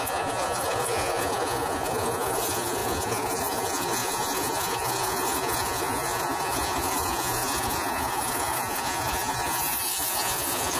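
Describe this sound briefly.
Battered banana chunks deep-frying in hot oil: a steady sizzle with scattered crackling pops.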